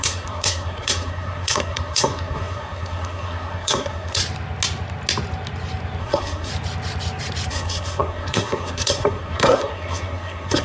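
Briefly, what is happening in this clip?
Thin kitchen knife cutting through an antelope carcass's ribs and backbone.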